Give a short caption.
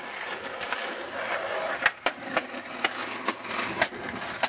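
Skateboard wheels rolling on pavement.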